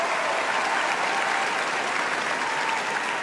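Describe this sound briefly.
Large theatre audience applauding, slowly dying down.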